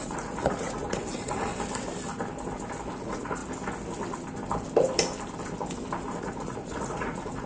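Silicone spatula scraping thick chocolate muffin batter out of a plastic jug and spreading it into silicone muffin cups: faint, soft wet scrapes and smacks, with one brief louder knock about four and a half seconds in.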